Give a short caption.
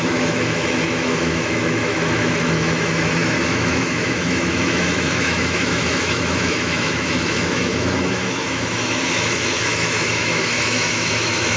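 Twin turboprop engines of a CASA C-295 military transport running at taxi power: a steady propeller drone with an even hiss on top.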